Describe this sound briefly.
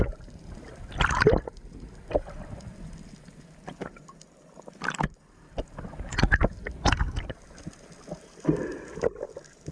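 Water splashing and sloshing in irregular bursts.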